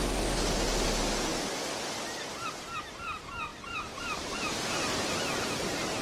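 Surf washing onto a sandy beach, a steady rush that swells and ebbs, with a bird chirping in a quick run of short calls in the middle. A low held note fades out about one and a half seconds in.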